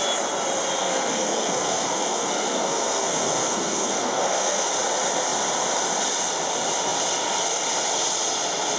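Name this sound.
jet engine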